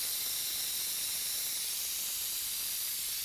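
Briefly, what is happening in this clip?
Pneumatic brake bleeder hissing steadily as compressed air runs through it, drawing old brake fluid out of a motorcycle's front brake caliper through the open bleed valve during a fluid flush.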